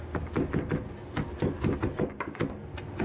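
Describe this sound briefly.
Kitchen knife mincing a Carolina Reaper chili on a plastic cutting board: sharp taps of the blade on the board in irregular quick runs.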